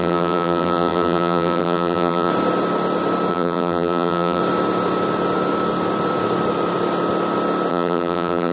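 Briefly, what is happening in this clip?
Steady mechanical hum with a thin, high steady whine, unchanging throughout: a machine running continuously.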